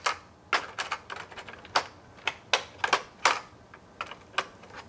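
Metal tweezers clicking and tapping against a hard plastic tray insert while tiny accessory parts are picked out of its cavities: a run of sharp, irregular clicks that stops shortly before the end.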